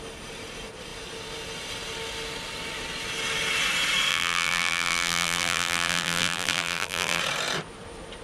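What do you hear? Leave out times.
Bowl gouge cutting a spinning green butternut bowl blank on a wood lathe.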